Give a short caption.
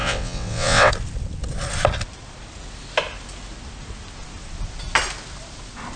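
Chef's knife chopping peeled raw potatoes into slices on a wooden cutting board.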